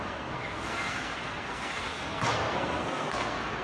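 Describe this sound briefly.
Ice hockey play in an echoing indoor rink: steady scraping of skates on the ice, with sharp knocks of sticks, puck and boards.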